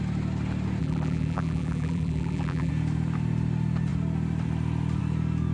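An engine running at a steady speed, a loud, even low hum.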